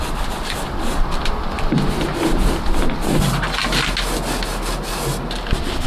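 Paint roller rubbing over a plywood boat hull, rolling on marine topcoat paint, with scattered light clicks.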